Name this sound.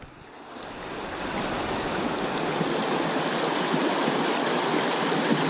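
creek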